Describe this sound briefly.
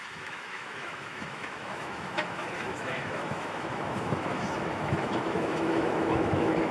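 Outdoor show-jumping ring ambience: indistinct spectator voices with a few scattered hoofbeats of a horse cantering and jumping on turf.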